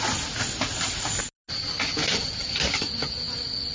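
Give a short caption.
Insects shrilling steadily at a high pitch, with a few scattered clicks and knocks.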